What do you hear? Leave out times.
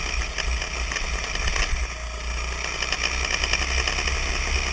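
Dirt bike riding a dirt track.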